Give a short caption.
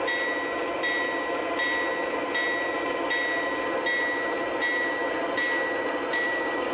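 O-scale model diesel locomotive sound systems playing steady diesel engine sounds as a model train runs.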